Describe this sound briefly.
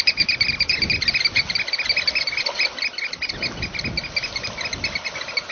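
Birds calling in a dense, rapid, continuous chatter.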